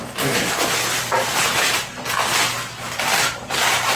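Crinkling and rustling of a small sealed plastic bag being pulled open and handled, in a run of short bursts.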